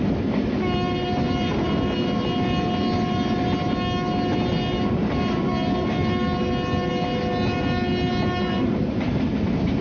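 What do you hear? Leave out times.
Two trains passing each other at speed, heard through an open carriage window: steady wheel clatter and rushing air.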